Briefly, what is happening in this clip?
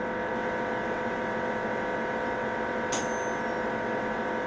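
Steady multi-pitched machine hum from the helium leak test station as the T-Guard accumulates and measures.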